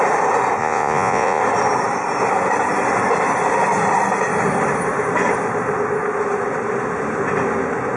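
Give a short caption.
Steady vehicle running noise heard from inside a moving car: a continuous rumble and hiss from the tyres and engine.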